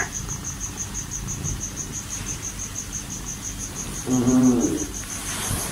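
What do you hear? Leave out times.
An insect chirring in a steady, fast, high-pitched trill.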